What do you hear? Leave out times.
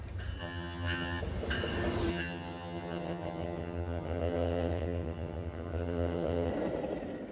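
Double-stack intermodal freight train rolling past.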